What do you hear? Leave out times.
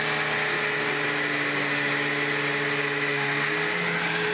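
Vacuum cleaner running steadily with a loud whine.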